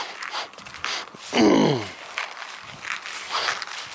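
Footsteps of a person walking on grass and asphalt, with a loud short vocal sound falling in pitch, like a sigh, about one and a half seconds in.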